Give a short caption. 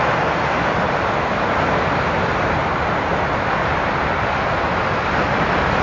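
Sea surf washing steadily over rocks, an even, unbroken wash of water.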